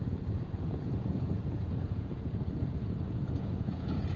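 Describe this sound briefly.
Motorcycle riding slowly over a rough dirt road: steady low engine and tyre rumble.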